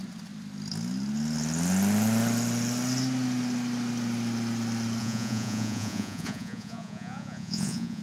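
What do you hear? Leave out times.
Rock crawler buggy's engine revving in several bursts while it climbs a rock ledge.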